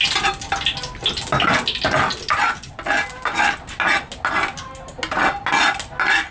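A metal ladle scraping and clinking against a mortar and a glass bowl in short, irregular strokes as ground chili and garlic spice paste is scooped out and scraped into a wok. A sizzle starts right at the end as the paste hits the hot wok.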